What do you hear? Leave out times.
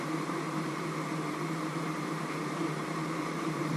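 A steady mechanical hum, several even pitches over a faint hiss.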